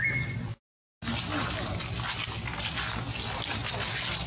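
A brief whistle-like call of two or three steady notes stepping down in pitch, broken off by a moment of dead silence; then dry leaf litter crackling and rustling with many small clicks as a macaque walks over it.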